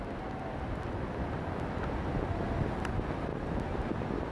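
Steady rush of wind buffeting the microphone during paraglider flight, with one faint click about three seconds in.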